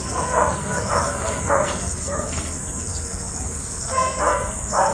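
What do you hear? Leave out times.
Steady high-pitched chorus of crickets and other insects.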